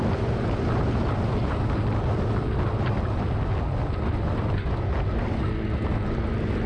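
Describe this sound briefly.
A motor vehicle's engine running steadily while driving along, with heavy wind noise buffeting the microphone.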